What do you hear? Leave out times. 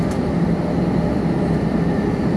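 Airliner cabin noise from inside an Airbus A321 taxiing: a steady engine hum at low taxi power over an even rushing noise.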